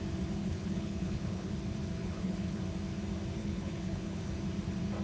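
Steady low machinery drone with a constant hum in it, typical of a ship's engines and deck machinery.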